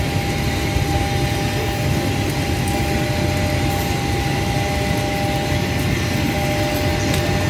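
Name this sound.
train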